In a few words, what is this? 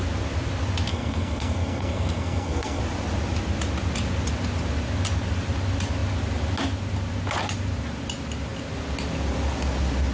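farrier tools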